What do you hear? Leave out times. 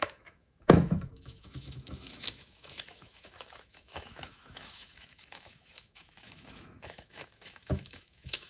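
Sheets of paper being handled, rustling and crinkling in irregular spurts, with several sharp knocks in between.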